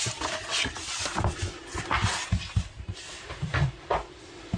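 A large paperback coloring book being handled on a wooden desk: pages rustling and the cover closing, with several soft knocks and slides of the book against the tabletop as it is lifted away.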